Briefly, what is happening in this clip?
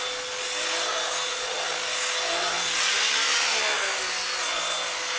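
Hoover WindTunnel MAX bagged upright vacuum running with its air-driven turbo brush tool on the hose, worked back and forth over stair carpet. A loud rush of air with a steady motor whine over a lower hum that rises and falls in pitch again and again as the tool is pushed and pulled.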